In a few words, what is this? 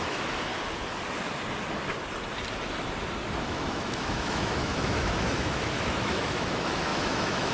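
ocean surf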